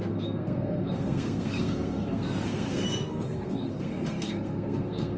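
A Volvo B7TL double-decker bus's six-cylinder diesel engine idling steadily, heard from inside the lower deck. Between about one and three seconds in, a louder hissing rush with a brief high squeal rides over it.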